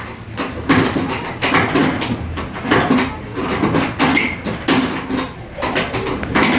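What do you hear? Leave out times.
A crow pecking and pulling at the small door of a wooden box, rattling and knocking the door and its latch over and over in irregular bursts.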